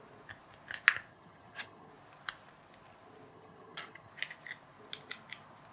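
Pry tool working along the seam of a laptop battery pack's plastic case, making irregular sharp clicks and short scrapes as it levers at the joint, the loudest about a second in. The case is not coming apart easily.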